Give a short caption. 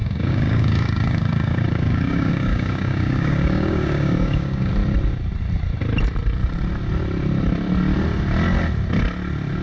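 Motorcycle engine running and revving under changing throttle, with a heavy rumble and some clatter.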